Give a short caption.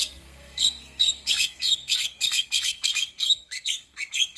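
Young Javan myna singing in a long, rapid run of chattering notes, clicks and whistled glides, some sliding steeply downward.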